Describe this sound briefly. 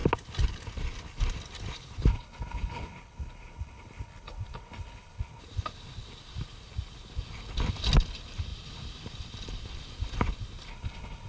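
Mountain bike rattling and clattering down a rough downhill trail, with sharp knocks as it hits bumps.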